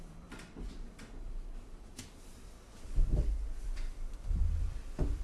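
Handling noise from a handheld microphone and its cable being picked up: a few light clicks and knocks, then three dull low thumps about two and a half, four and four and a half seconds in.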